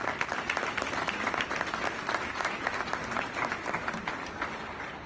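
Audience applauding, many hands clapping at once, dying down toward the end.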